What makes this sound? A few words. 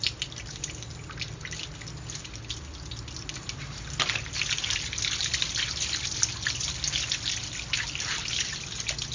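water tap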